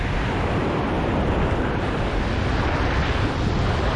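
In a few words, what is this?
ocean surf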